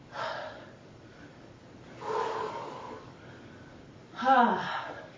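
A woman breathing hard after exercise: two loud breathy exhales, then a voiced sigh that falls in pitch near the end.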